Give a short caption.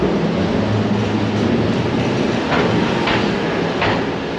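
Steady low rumble of heavy engines at a construction site.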